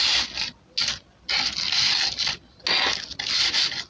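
Metal tongs scraping and rubbing on a plate as a fried banana fritter is rolled in sugar, in several gritty bursts with short silent gaps between.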